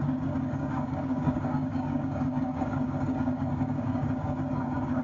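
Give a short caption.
Chevrolet pickup truck's engine running hard at a steady pitch under load as it drags a weight-transfer pulling sled.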